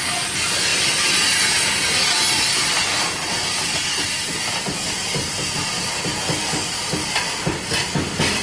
Sound effects > Vehicles
A freight train slowly coming into a freight yard. It is coming around a curve so it is very, very screechy and loud.
city, field-recording, freight, heavy, locomotive, loud, metallic, noise, railroad, rumble, screech, train, transportation, urban